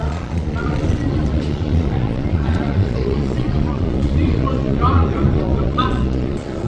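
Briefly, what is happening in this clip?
Busy city street ambience: passers-by talking in the background over a steady low rumble.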